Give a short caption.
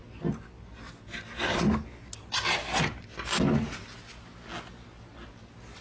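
Masking tape pulled off the roll and torn into short strips, with rustles and light taps as the strips are pressed onto a wooden saw handle.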